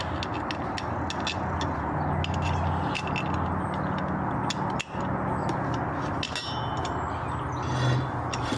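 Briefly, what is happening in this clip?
Plastic packaging crinkling as parts are unwrapped and a bag of hardware is opened.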